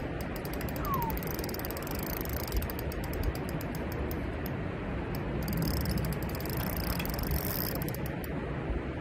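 Spinning reel being cranked, giving a rapid fine ticking. The ticking pauses about halfway and comes back briefly near the end, over a low steady rumble.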